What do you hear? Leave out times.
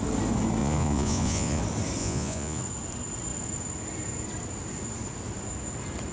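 Street traffic: a road vehicle passes close by.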